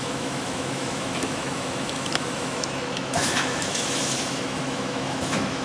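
Jinn Fa JSL-32AB Swiss-type CNC lathe running a part with flood coolant pouring: a steady machine hum and hiss, with a few sharp clicks and a louder hiss lasting about a second, roughly three seconds in.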